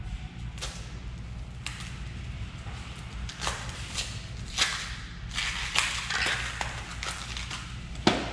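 Gloved hands peeling the dry, papery skin off a red onion: scattered crackles and rustles, busiest in the middle, with one sharper knock near the end, over a steady low room hum.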